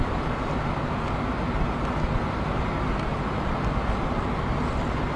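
Steady low rumbling noise of the erupting volcano, even throughout with no separate blasts.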